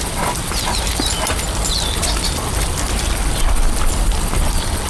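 A Great Dane's paws and nails clicking on a paved driveway as she walks, over a low rumble that swells about three and a half seconds in.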